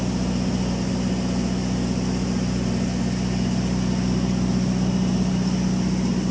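Steady hum of an automatic girth welding machine running on a tank seam, welding at about 400 amps and 28 volts. The drone holds even throughout, growing slightly louder about halfway through.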